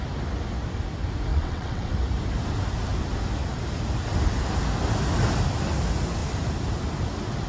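Heavy storm surf breaking against rock ledges: a continuous rushing noise of breaking waves, heavy in the lows. It swells about halfway through as a large wave bursts into spray.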